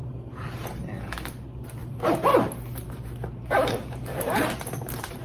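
A dog barking a few short barks, each falling in pitch, starting about two seconds in.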